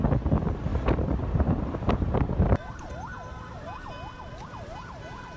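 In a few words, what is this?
siren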